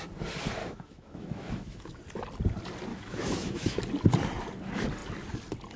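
Rowing an Aqua 260 inflatable boat: aluminium oars stroking and splashing through the water, with a few sharp knocks.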